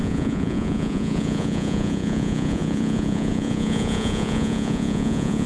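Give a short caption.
Racing kart engine running hard at speed.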